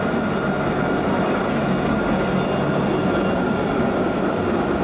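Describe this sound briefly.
Low-floor Alstom Citadis tram passing close by on street track: rolling wheel noise with a steady high whine, growing louder as it comes by.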